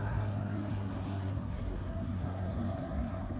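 Busy city road traffic: car and motorbike engines running and passing close by in a steady rumble.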